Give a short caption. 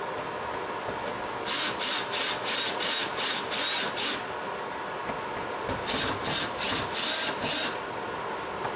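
Screwdriver driving the outlet's mounting screws into a plastic gang box.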